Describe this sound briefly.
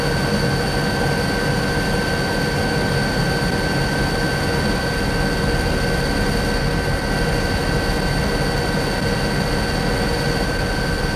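Steady helicopter noise: a constant low rumble with an unchanging high turbine whine.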